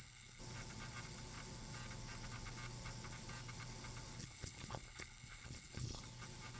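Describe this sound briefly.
Ultrasonic cleaner running: a steady, high-pitched whine that wavers slightly, over a faint low hum.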